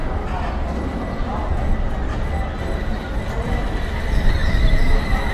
city castle, maribor - wind rattles